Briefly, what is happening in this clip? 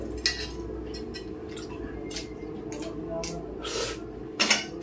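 A stainless-steel spoon clinking and scraping against a steel bowl and plate during a meal, in scattered sharp clicks.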